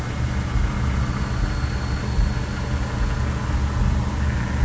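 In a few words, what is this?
rumble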